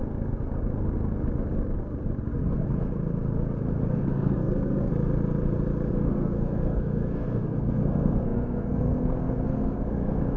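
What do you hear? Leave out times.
Bajaj Dominar 400 UG's single-cylinder engine running through its stock exhaust while riding.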